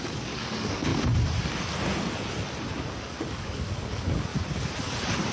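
Steady rushing noise of water running down an outdoor water slide, mixed with wind on the phone's microphone. There is a brief louder thump about a second in.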